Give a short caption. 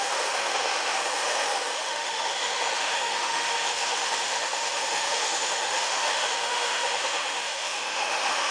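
Bench belt grinder running steadily while a steel bowie knife blade is pressed against the moving abrasive belt and ground, throwing sparks: a continuous grinding noise.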